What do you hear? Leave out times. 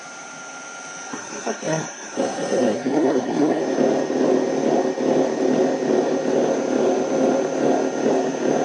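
Milling machine with a gear cutter taking a pass through a gear blank held in a dividing head.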